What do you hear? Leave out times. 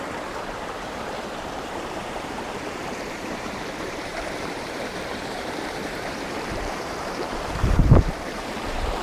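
Fast-flowing stream rapids rushing steadily, with a few dull low bumps.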